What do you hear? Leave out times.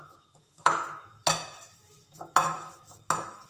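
Wire potato masher working boiled potatoes in a glass bowl.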